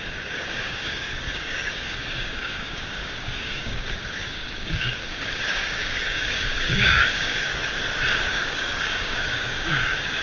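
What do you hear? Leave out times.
Rushing whitewater rapids around a slalom canoe, a steady hiss.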